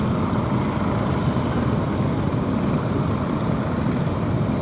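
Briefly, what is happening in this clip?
Engine of a jukung outrigger fishing boat running steadily under way through choppy water.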